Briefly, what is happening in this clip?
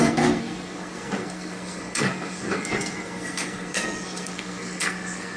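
Sharp taps and clicks of hen's eggs being cracked and the shells pried open by hand.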